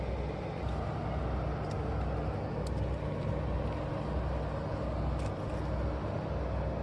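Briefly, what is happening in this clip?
Steady rushing of water from a dam outlet, with a low, evenly repeating throb underneath and a few faint clicks.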